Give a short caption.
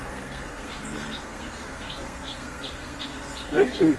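A colony of native Asian honeybees buzzing steadily around an opened wooden box hive as its combs are handled. Small birds chirp over the buzzing throughout.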